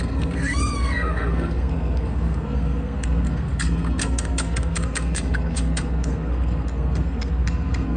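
A young kitten mews once about a second in, a single rising-and-falling cry. Then come quick clicking sucks and smacks, several a second, as it drinks from a feeding syringe, over a steady low hum.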